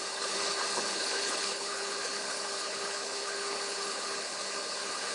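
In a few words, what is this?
machine hum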